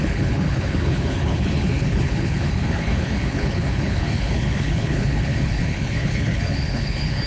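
Train rolling by on the rails, a steady loud rumble of wheels and cars. A faint high wheel squeal comes in near the end.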